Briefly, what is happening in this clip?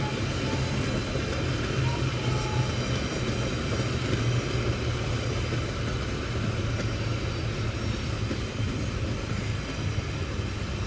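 Indian Railways NMG goods rake (New Modified Goods wagons) rolling steadily past, a continuous rumble of wheels on the rails.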